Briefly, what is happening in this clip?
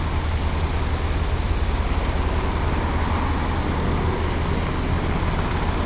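UH-60 Black Hawk helicopter flying low and slow, its twin turbine engines and rotor blades making a steady, loud drone with a deep rotor beat.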